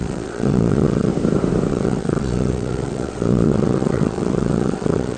Sound effects > Animals
Cat purring calm close recording
Calm and soft cat purring recorded at close range. Relaxing and steady. Recorded from my own cat, with a smartphone microphone (Samsung Galaxy S22).